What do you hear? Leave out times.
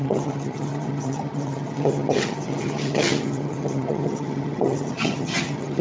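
Marker pen writing on a whiteboard: short squeaky strokes and light taps at irregular intervals, over a faint steady hum.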